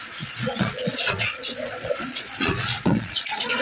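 Close-up eating sounds of curry and rice eaten by hand: irregular wet chewing and lip smacking, with a few soft knocks.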